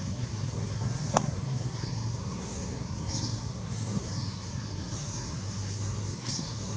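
Outdoor ambience: a steady low rumble with short, high chirps now and then, and one sharp click about a second in.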